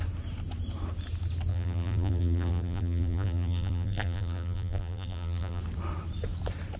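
Footsteps of a hiker walking on a dry dirt forest trail, an irregular run of short steps. A steady high-pitched drone runs beneath them and grows louder near the end.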